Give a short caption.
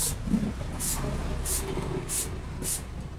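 Aerosol spray paint can spraying in short bursts, about six quick hisses.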